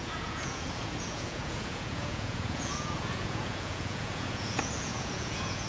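Outdoor forest background: a steady hiss with short, high bird chirps scattered through it, and a single sharp click a little past four and a half seconds in.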